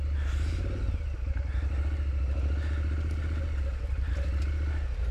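Triumph Street Scrambler's parallel-twin engine running steadily under way on a rough dirt trail, heard close from a mount on the bike, with loose stones clattering under the tyres and a couple of sharp knocks near the end.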